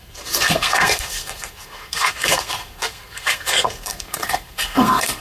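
Pages of a découpage paper pad turned by hand one after another: four faint paper rustles about a second and a half apart, with small paper clicks between.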